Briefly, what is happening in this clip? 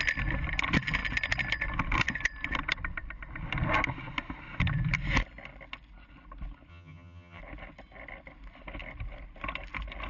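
Strong wind buffeting the camera microphone during a hang glider landing in 20-plus-knot gusty wind.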